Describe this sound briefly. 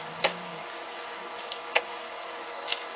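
Eggs being cracked open one after another into a glass bowl: a run of sharp, irregular clicks and taps of breaking shell, over a faint steady kitchen hum.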